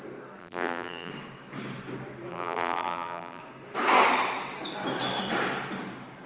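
Squash ball hit by rackets and smacking off the court walls in a rally: three sharp cracks, about half a second in, a little past halfway and near the end, each ringing on in the enclosed court. Short high squeaks of court shoes on the wooden floor come between the hits.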